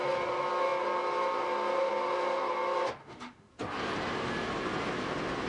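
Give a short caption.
Electric overhead hoist lifting a car body shell off a trailer. After a few short clicks of the controls.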